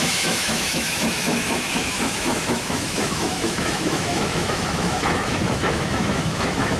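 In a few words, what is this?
steam train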